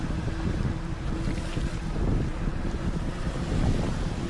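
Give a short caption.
Steady rushing noise of wind on the microphone and falling rain while riding a mountain bike in the rain, with a faint low steady hum underneath.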